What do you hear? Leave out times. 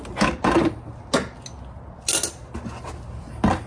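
Scattered knocks, clicks and scrapes of a hand tool working a car radiator's drain plug and a plastic bucket being handled beneath it, to drain the coolant.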